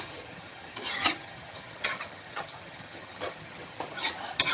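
Metal spoon stirring bamboo shoots in coconut milk in a metal wok, with irregular wet scrapes and clinks against the pan over a steady hiss.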